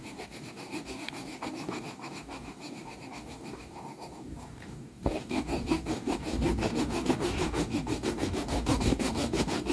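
Pencil rubbing back and forth on paper, shading or coloring in a drawing. It is faint at first, then from about halfway through a steady run of quick strokes, several a second.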